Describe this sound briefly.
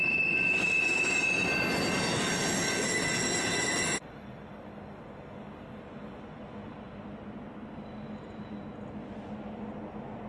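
Freight train tank cars rolling past with their wheels squealing on a curve: a high steady squeal.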